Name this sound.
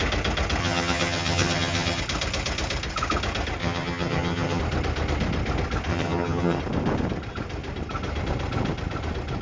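boat engine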